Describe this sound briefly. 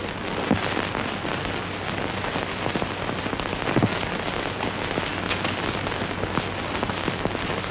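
Continuous crackle and hiss of a worn 1930s optical film soundtrack over a low steady hum, broken by a few soft knocks.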